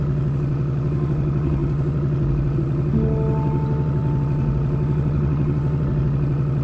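Boat engine running steadily with a low, even throb.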